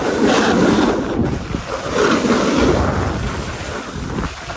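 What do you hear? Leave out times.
Skis sliding and scraping over groomed, packed snow during a downhill run, swelling and fading with each turn, under wind buffeting the microphone.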